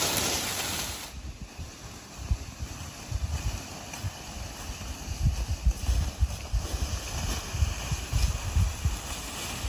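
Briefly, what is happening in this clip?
Footsteps crunching through dry fallen leaves on a forest floor.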